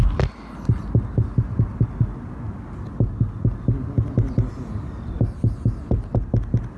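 Soft low thumps in a steady rhythm of about three to four a second, coming in three runs with short pauses between.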